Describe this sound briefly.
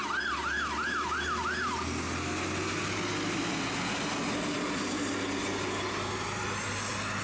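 UK fire engine's diesel engine running as it pulls out and turns onto the road.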